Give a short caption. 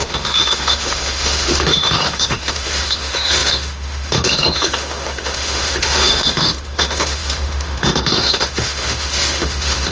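Empty glass bottles clinking against one another as they are handled and dropped into a bin full of bottles, about a dozen irregular clinks.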